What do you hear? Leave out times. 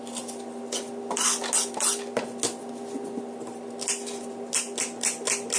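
Kitchen knife slicing red onions on a plastic cutting board.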